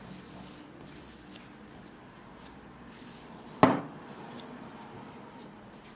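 Silicone spatula pressing and scraping cocoa cookie dough around a ceramic bowl, a soft rubbing sound, with one sharp knock about three and a half seconds in.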